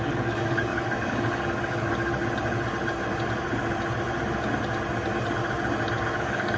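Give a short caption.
KitchenAid stand mixer running steadily at a slightly raised low speed, its motor humming evenly as the beater works thick cream cheese and egg batter in the steel bowl.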